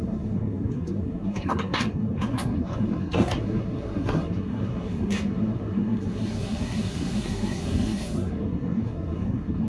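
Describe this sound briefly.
A Škoda RegioPanter electric multiple unit standing at a station: a steady hum with a low tone from its onboard equipment, heard from the driver's cab.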